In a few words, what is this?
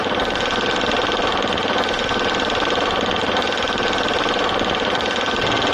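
machine hum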